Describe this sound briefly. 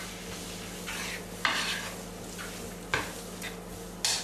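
Spaghetti carbonara being stirred and tossed with a wooden spatula in a non-stick frying pan to coat the pasta with the egg. The pasta swishes and the spatula scrapes the pan in irregular strokes, over a low steady hum.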